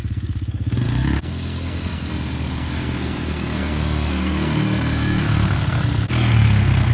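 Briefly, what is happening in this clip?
Small youth ATV engine running at low speed, a steady putter with the pitch rising now and then. The sound changes abruptly a few times where short clips are cut together.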